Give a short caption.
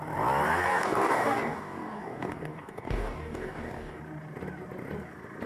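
Trial motorcycle engine revving up and dropping back as the bike picks its way over rubble and a stone wall.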